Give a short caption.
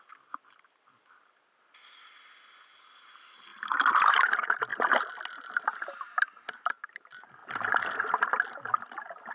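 Underwater scuba breathing through a regulator.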